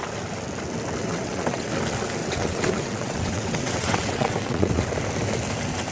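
Electric mountain bike's tyres rolling down a steep dirt trail over a thick layer of fallen leaves: a steady crackling rush with frequent small clicks and knocks from the bike.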